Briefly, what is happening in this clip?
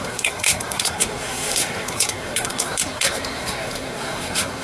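Light clicks and taps from woofer parts being handled and fitted: a new spider pressed into a speaker basket and a paper cone set in place for a dry run.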